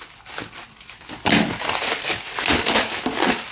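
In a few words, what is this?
plastic wrapping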